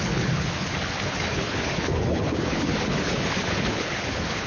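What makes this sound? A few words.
thunderstorm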